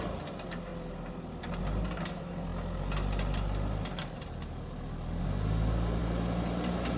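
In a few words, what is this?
backhoe loader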